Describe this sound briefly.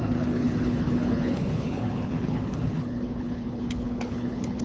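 Steady mechanical hum of kitchen equipment.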